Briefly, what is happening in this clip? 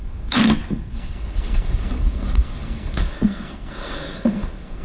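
A tool striking the wood of a plywood swarm trap box: two sharp knocks.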